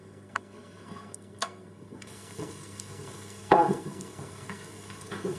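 Grilled omelette sizzling in a hot cast iron skillet, the hiss starting about one and a half seconds in. A few sharp clicks come before it, and a loud metal clatter of pan and spatula comes near the middle.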